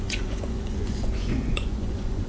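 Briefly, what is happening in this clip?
A child chewing and crunching crisps, with a handful of sharp crunches scattered through the chewing.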